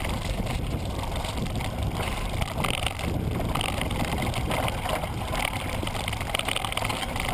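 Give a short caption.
Mountain bike riding fast down a wet, rocky dirt trail: a steady rush of wind on the action camera's microphone, tyres running over dirt and stones, and the bike rattling with many small knocks over the bumps.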